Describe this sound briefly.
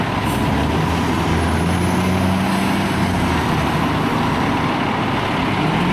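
Fire engine's diesel engine idling steadily.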